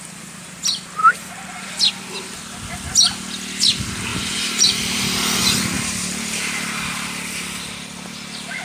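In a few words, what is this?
bird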